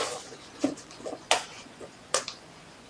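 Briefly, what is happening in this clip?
Kittens playing on toys and hard surfaces.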